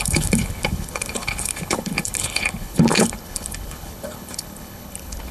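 Wet cast net being handled and picked over on a wooden boat's bamboo-slat floor: rustling and small knocks, a sharp knock right at the start and the loudest one about two and a half seconds in.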